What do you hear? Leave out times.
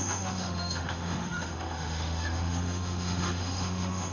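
Caterpillar D6R XL bulldozer's diesel engine running under work.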